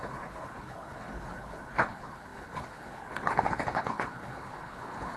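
Water spray hissing steadily over fattening pigs and the pen's metal wall, with a sharp knock about one and a half seconds in and a quick rattle of about ten clicks about three seconds in.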